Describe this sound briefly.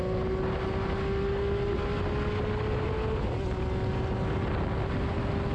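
Triumph Daytona 675R's inline three-cylinder engine, through a Yoshimura Alpha full exhaust, pulling up through the gears. Its pitch rises and drops back at each shift, under heavy wind blast on the camera microphone.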